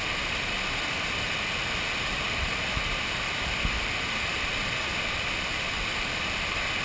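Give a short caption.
Water rushing steadily over a river weir and down its stepped fish pass, a constant even roar.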